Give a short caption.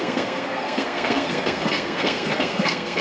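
Electric multiple-unit train running on jointed track.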